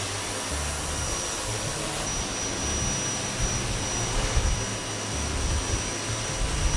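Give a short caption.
Pressure washer running.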